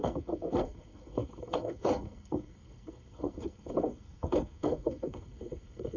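Irregular clicks and knocks of plastic parts from working on the base of a Eureka The Boss 1934B upright vacuum while fitting its brush roll. The loudest knock comes about two seconds in.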